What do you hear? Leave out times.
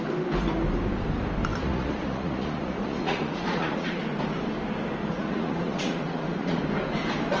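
Busy restaurant kitchen during service: a steady rumbling background with indistinct voices and scattered light clinks of metal trays, tweezers and plates.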